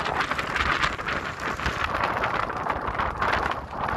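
Tropical-storm wind buffeting the microphone in gusts, over heavy surf breaking.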